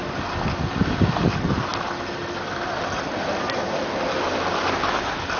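Wind buffeting the microphone while skiing, over the hiss of skis sliding on packed snow, with a few heavier low buffets near the middle.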